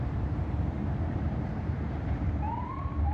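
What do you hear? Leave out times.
Steady freeway traffic and road noise.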